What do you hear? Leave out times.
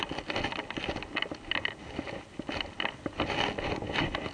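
Footsteps walking through thick dry leaf litter: a continuous rustling crunch with frequent sharp crackles.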